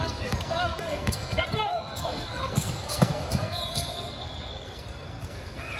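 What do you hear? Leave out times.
Basketball bouncing on a hardwood court in a large echoing gym, with voices of players and spectators throughout. Several short, high sneaker squeaks are heard along the way.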